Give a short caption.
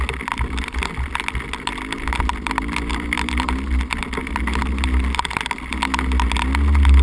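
Two-stroke 300 cc dirt bike engine revving up and down as the bike is ridden, with heavy wind rush and crackle on the helmet camera's microphone.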